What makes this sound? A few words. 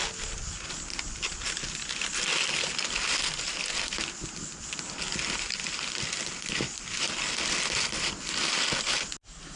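dry leaves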